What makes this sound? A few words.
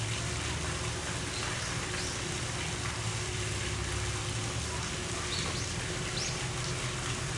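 flowing water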